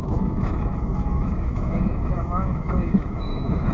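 Steady low rumble of a moving road vehicle heard from on board, with faint voices underneath.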